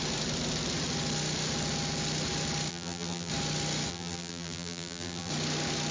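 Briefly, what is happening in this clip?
Craftsman snowblower's 5.5 hp Tecumseh single-cylinder four-stroke engine running steadily on a test run after new auger and drive belts were fitted.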